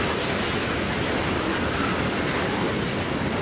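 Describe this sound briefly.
Freight train's covered hoppers and tank cars rolling past: a steady rumble of steel wheels on rail, with wheels clicking over rail joints.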